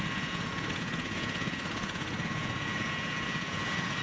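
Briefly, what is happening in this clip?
Bell Boeing V-22 Osprey tiltrotor running on its two Rolls-Royce turboshaft engines, with a loud, dense proprotor rush and wash.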